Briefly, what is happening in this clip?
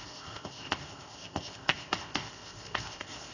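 Chalk writing on a blackboard: a string of sharp, irregular taps and strokes as letters are written.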